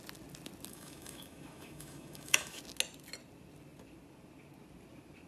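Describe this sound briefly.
Metal fork on a ceramic plate, cutting into French toast: faint scrapes and ticks.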